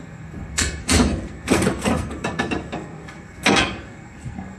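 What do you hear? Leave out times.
Knocks, clunks and scraping from handling an aluminum fuel cell in a Jeep's rear tub.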